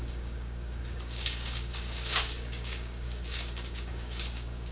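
Panini Hoops basketball cards handled and sorted by hand: a few soft slides and flicks of card stock, the sharpest about two and a half seconds in, over a steady low hum.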